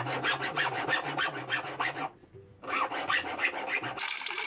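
Hand file rasping back and forth on the edge of a thin sheet-metal mounting bracket in quick strokes, with a short pause a little after two seconds.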